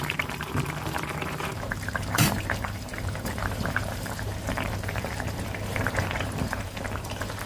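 Coconut-milk red curry simmering in a pan, a faint continuous bubbling with many small pops. One sharp click comes about two seconds in.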